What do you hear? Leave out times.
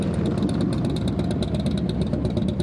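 Harley-Davidson V-twin motorcycle engine running steadily.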